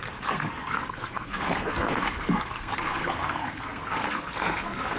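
Live fish crowded in a seine net thrashing and splashing in shallow water as they are handled, a busy, irregular patter of small splashes.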